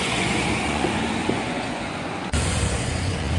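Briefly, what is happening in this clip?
Road traffic noise.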